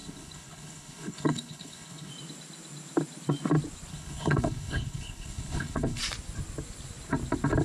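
Irregular dull thumps and knocks, about a dozen, from footsteps and handling of a handheld camera while walking on a concrete footbridge, with a few faint bird chirps.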